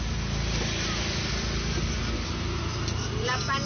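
A motor vehicle engine running steadily, a low hum under the stall's surroundings, with a voice speaking near the end.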